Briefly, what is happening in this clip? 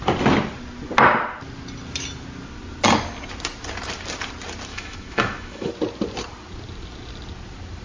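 Food jars being handled, set down and opened on a granite countertop: a series of knocks and clatters.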